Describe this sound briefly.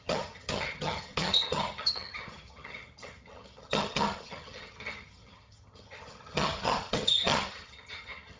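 Boxing gloves striking a hanging Everlast heavy bag in quick flurries of several punches, with short pauses between combinations.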